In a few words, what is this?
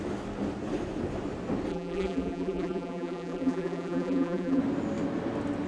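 vehicle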